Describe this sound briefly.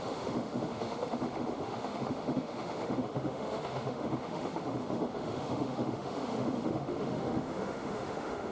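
JR Freight container train passing, led by an EF210-300 electric locomotive: a steady loud rumble with the rhythmic clickety-clack of the container wagons' wheels over the rail joints.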